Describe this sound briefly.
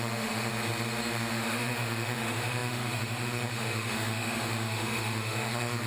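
Y6 hexacopter's coaxial propellers and brushless motors running in flight, heard up close from a GoPro hard-mounted on the frame: a loud, steady buzzing whine whose pitch wavers a few times.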